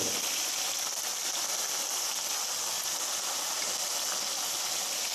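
Urad dal vadas sizzling steadily as they deep-fry in hot coconut oil.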